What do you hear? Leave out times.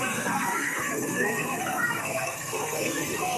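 Heavy rain falling steadily, a dense crackling patter, with the voices of a crowd mixed in.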